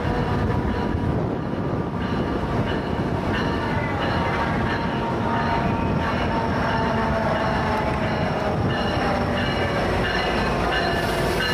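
An Amtrak Pacific Surfliner passenger train, led by an F59PHI diesel locomotive, runs past close by with a steady heavy rumble. From about four seconds in, high thin squealing tones from the wheels join the rumble.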